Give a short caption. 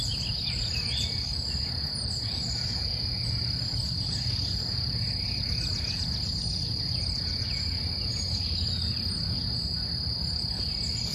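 Steady, unbroken high-pitched insect chorus of crickets or katydids over a low steady rumble, with a few short, faint chirps scattered through.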